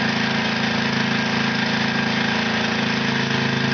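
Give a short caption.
MK12 pump-set engine running steadily, its carburettor and vaporiser cleaned of the carbon and dirt that had stopped it from picking up speed.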